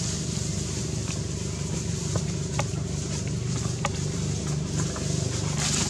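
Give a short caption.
A motor running steadily with a low hum.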